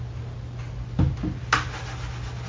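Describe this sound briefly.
A plastic lollipop mold is handled on a wooden tabletop: a couple of dull knocks and a sharp click.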